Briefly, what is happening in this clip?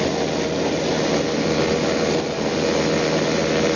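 Small engine driving a propeller in flight.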